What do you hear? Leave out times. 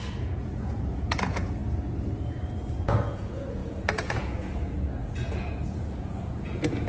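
Stainless steel steamer tiers and lids clinking and knocking as they are handled and set in place over a steamer of manti: about ten sharp knocks spread unevenly.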